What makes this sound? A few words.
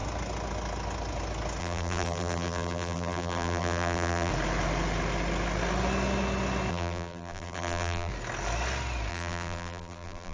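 diesel engine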